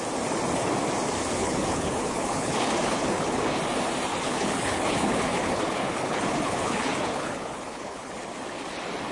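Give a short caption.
Ocean surf breaking and washing up a beach.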